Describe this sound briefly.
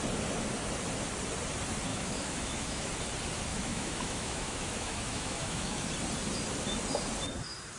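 Man-made waterfall pouring over rockwork into a pool: a steady rushing noise.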